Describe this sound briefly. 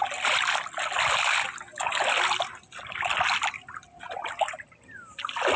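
Bare feet wading through shallow, muddy floodwater: irregular sloshing splashes, one with each stride, with short pauses between them.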